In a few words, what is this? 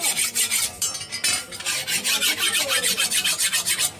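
metal file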